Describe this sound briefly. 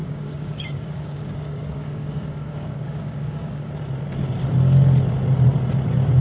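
Bus engine droning steadily, heard from inside the passenger cabin while riding.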